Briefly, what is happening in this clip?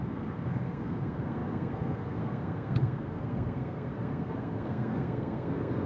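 Steady road and engine noise of a car cruising at motorway speed, heard from inside the cabin.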